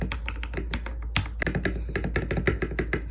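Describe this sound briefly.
Mechanical keyboard with a tape-modded spacebar: a few scattered clicks.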